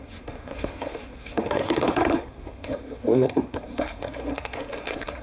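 Cardboard door of an advent calendar being pressed and torn open along its perforations: short scratchy tearing and rubbing noises, the loudest about one and a half seconds in, then a second shorter burst and a few lighter clicks and scrapes.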